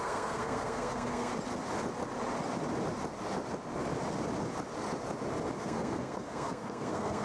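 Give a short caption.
A diesel multiple unit passes at speed with a rush of wheel and rail clatter.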